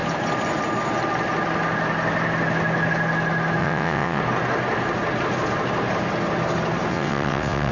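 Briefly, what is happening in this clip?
Automatic napkin folding and packaging machines running: a continuous rapid mechanical clatter over a steady motor hum.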